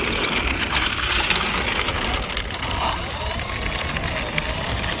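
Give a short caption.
A small RC cargo airplane touching down and rolling on a concrete runway.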